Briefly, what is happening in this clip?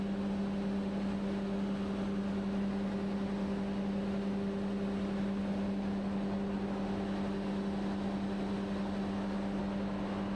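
Large 1250 kVA generator set's diesel engine running steadily at constant speed, a loud even drone with a strong steady low hum.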